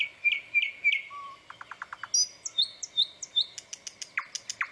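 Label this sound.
nightingale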